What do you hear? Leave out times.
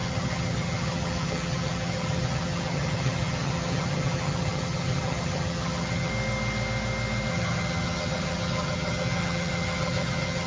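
Car engine idling while driving a bank of high-output alternators on a serpentine belt.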